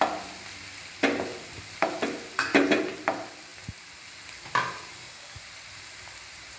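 Wooden spatula stirring and scraping sliced onions in a nonstick kadai in a few quick strokes, over a faint sizzle of the onions sautéing in oil. The stirring stops about four and a half seconds in, leaving only the soft sizzle.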